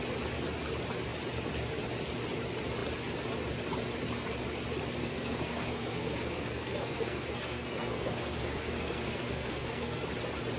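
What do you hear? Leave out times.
Steady rush of water pouring and circulating through the hatchery tanks from the pump return pipes, over a faint steady hum of the electric pump motors.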